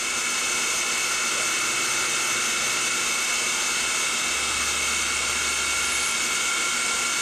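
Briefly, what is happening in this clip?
Grizzly benchtop CNC milling machine running under automatic control: a steady high whine from its motors.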